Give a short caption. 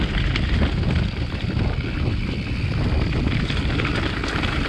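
Heavy wind buffeting on a chest-mounted GoPro's microphones as a mountain bike descends a trail at speed.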